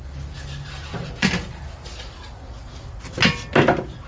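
Metal engine parts and tools being handled on the bench: a sharp clack about one and a half seconds in, then two louder clanks with a brief metallic ring near the end, over a low steady hum.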